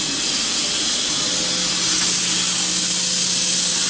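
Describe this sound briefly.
Plasma arc of a 105 A Hypertherm torch on a CNC plasma table cutting steel, a loud, steady hiss. It drops away and starts again sharply a few times as the arc stops and restarts between cuts.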